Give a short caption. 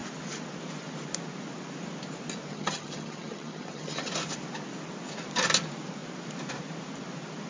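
Scattered light metal clicks and scrapes as a wire grill grate is handled and set on top of a small tin-can wood stove.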